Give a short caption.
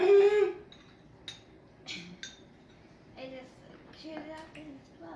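Children reacting to the burn of hot sauce.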